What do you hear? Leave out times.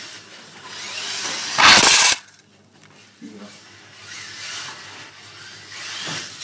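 Small electric radio-controlled buggies running on a carpet track, their motors whining, with about six loud, sharp noises as cars come close to the microphone or strike it.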